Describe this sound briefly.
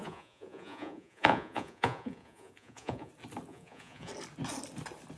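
Cardboard toy box being opened and handled: irregular rustling and scraping of cardboard and paper, with a few sharp snaps.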